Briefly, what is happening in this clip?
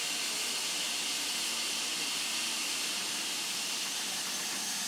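LMS Jubilee class three-cylinder 4-6-0 steam locomotive 45699 'Galatea' starting a train away from a stand.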